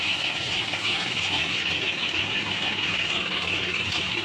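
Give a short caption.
John Deere 5050D tractor's three-cylinder diesel engine running steadily while it carries a loader bucket on chains.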